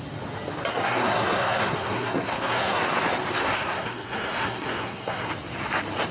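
Nylon tent fabric and groundsheet rustling as a person crawls out of a small dome tent, with a sharp click about half a second in and a few lighter clicks and taps.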